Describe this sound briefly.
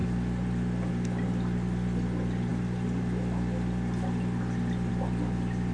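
Aquarium filtration running: a steady low electrical hum from the pump with water trickling and pouring into the tank, unchanging throughout, with a few faint ticks.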